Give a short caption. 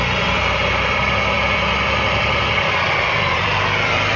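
Truck engine running steadily, heard from inside the cab while the truck rolls slowly along.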